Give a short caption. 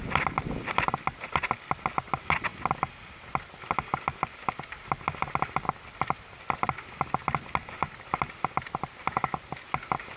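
Mountain bike, a Mongoose XC Salvo Comp full-suspension, rattling over a bumpy dirt-and-grass trail: a dense, irregular stream of sharp clicks and knocks from the bike and its mount.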